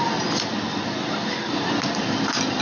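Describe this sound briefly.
Steel pieces and hand tools clinking and tapping as they are handled.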